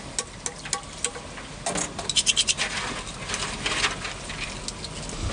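Steel hand tools clicking and scraping on an engine cylinder head as it is stripped, with regular light clicks about four a second, then a louder burst of metallic clinking and scraping about one and a half seconds in.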